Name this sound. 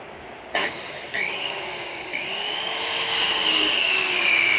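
circular saw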